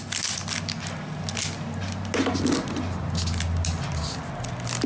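Stickerless plastic 3x3 Rubik's cube being turned by hand through the F R U R' U' F' algorithm: about ten short, irregular plastic clicks and snaps as the layers are twisted.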